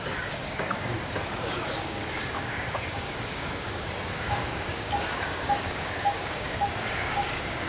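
Birds calling over steady outdoor background noise: short high falling whistles every couple of seconds, and from about halfway a bird repeating a single short note about twice a second.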